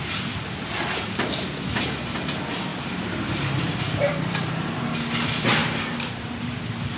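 A few sharp clicks and knocks of blue PVC pipe and fittings being handled and pushed together, the loudest about five and a half seconds in, over a steady low background hum.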